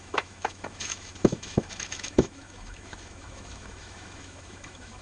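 A handful of sharp knocks and clicks with crinkling plastic: a wooden moulding plane handled and set upright in a plastic tub, with a plastic sheet moved aside. It stops after about two and a half seconds, leaving a faint low hum.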